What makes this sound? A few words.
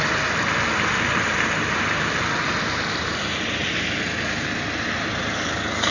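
car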